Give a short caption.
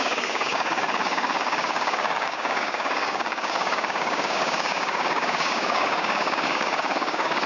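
UH-60L Black Hawk helicopter running close by, low over the ground: a steady, loud rotor and turbine noise with a fast, even chop of the blades.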